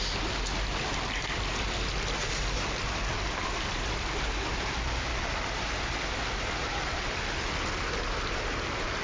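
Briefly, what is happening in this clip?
Shallow water running over stones: a steady hiss of flowing water, with a low rumble underneath and a few faint clicks.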